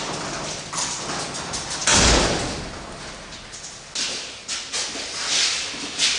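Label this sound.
thump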